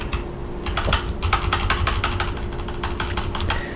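Computer keyboard typing: scattered, irregular keystrokes.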